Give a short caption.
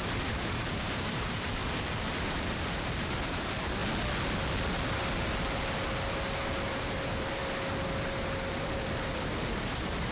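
Freewing Yak 70 mm electric ducted fan jet in flight, heard from a camera on its tail fin.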